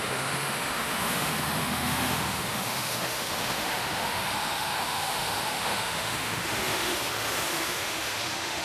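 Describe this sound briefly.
Road traffic on a wet road: tyres hissing through standing water.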